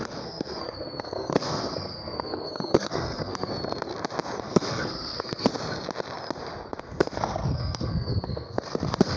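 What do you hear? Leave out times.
Firework battery (cake) firing a continuous finale: rapid launch thumps and aerial bursts with dense crackling.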